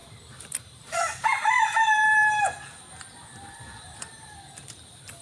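A rooster crowing once, about one and a half seconds in: a call that rises, then holds its pitch for over a second before breaking off.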